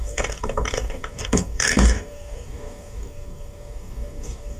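Paper and craft supplies handled on a cutting mat: a quick run of rustles and taps in the first two seconds, the loudest just before two seconds in, then only a faint steady room hum.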